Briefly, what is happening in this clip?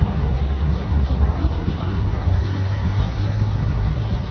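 City street ambience.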